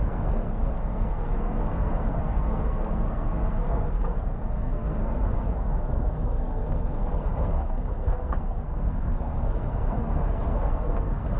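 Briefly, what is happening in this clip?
Mercedes-Benz Atego truck's diesel engine running steadily as the truck drives along, heard inside the cab as a low, even drone over road and tyre noise.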